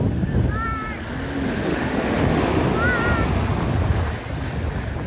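Small waves washing onto a sandy beach, with wind buffeting the microphone.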